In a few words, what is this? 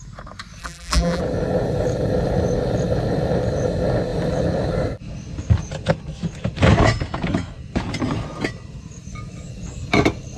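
water tap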